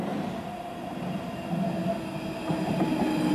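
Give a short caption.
London Underground 1995 Stock train approaching and slowing, its electric traction whine falling steadily in pitch as it brakes.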